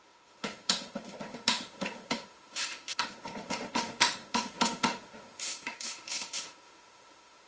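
Steel parts of a Honda K20Z1 manual transmission's gear assembly clicking and clinking as they are worked loose by hand: a rapid, irregular run of light metallic clicks, some ringing briefly, starting about half a second in and stopping near the end.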